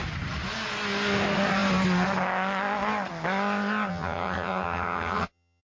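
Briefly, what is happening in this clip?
Rally cars accelerating hard on a tarmac stage, engines revving and changing pitch repeatedly as they shift gears and brake for corners.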